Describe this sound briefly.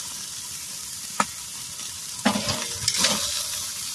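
Steaks sizzling on the grate of a charcoal kettle grill over open flames.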